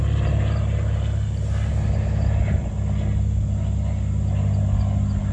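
Steady low drone of a running machine.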